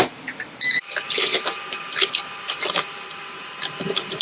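A handheld barcode scanner beeps once about half a second in as a part is scanned. Around it is the clatter and rustle of boxed phone parts being picked up and handled.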